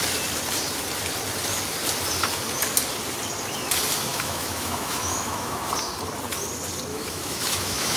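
Outdoor tree-canopy ambience: a steady hiss, with a few faint high chirps around the middle and scattered light clicks and rustles.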